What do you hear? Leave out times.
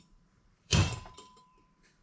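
Hammer striking a punch to drive the pinion bearing race and oil storage ring out of a Toyota 100 Series Land Cruiser front differential carrier housing. There are four sharp metallic blows, each ringing briefly in the metal.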